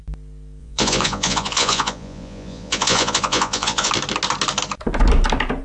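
Rapid typing on a computer keyboard in two runs, each a second or two long, with a short pause between, then a thump near the end.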